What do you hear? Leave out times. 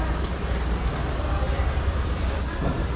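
Steady low rumble of background noise.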